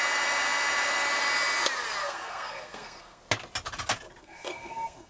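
Electric heat gun blowing steadily while shrinking heat-shrink terminals on switch wires. About one and a half seconds in it is switched off with a click and its fan winds down with falling pitch, followed by a few knocks.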